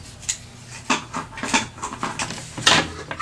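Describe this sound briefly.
Clicks and knocks of a small plastic-and-metal tripod with a phone clamp being folded and handled.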